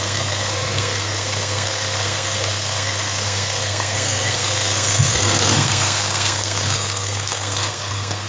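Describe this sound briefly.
Tomato slices and cauliflower frying in oil in a hot pan.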